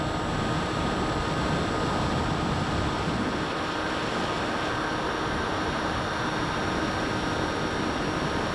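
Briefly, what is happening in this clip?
Multiplex Bix3 model plane's electric motor and pusher propeller running in flight, heard from the onboard camera: a steady whine over rushing airflow.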